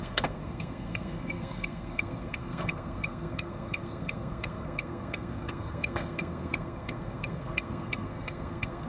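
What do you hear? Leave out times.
Car turn-signal flasher ticking in a steady, even rhythm while the engine idles underneath.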